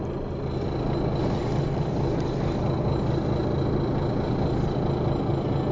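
Fishing boat's engine running steadily, a low hum with a faint steady high tone over it.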